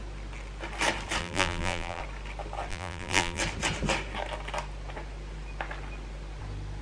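Kitchen knife slicing spring onions on a wooden cutting board: two runs of quick, crisp cuts, the blade tapping the board with each stroke. A single knock at the start and another near the end, over a low steady hum.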